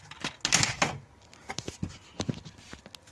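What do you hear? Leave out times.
Plastic DVD case being handled.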